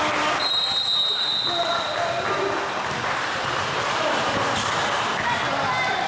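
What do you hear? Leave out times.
Indistinct chatter of many voices, echoing in a large gymnasium.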